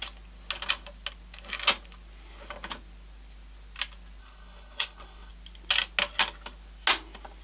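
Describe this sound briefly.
Objects being handled on a workbench: a clear plastic case and small parts moved and set down, giving irregular clicks, taps and rustles.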